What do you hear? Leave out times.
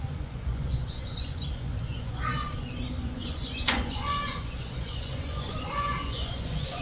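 Small birds chirping and twittering on and off over a low, steady background rumble.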